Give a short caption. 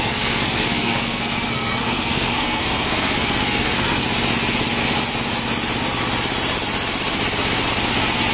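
A band sawmill runs with a steady mechanical drone while the blade cuts pine (Pinus merkusii) logs and slabs.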